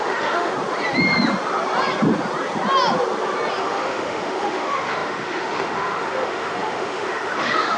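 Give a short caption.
Indistinct voices of players calling across a cricket field over a steady outdoor background.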